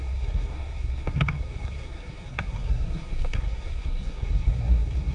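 Low, steady rumble of a tour coach's engine and tyres heard from inside the driver's cab while it drives along, with a few light clicks and rattles.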